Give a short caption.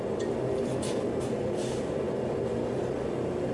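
Propane forge burner running with a steady rushing rumble.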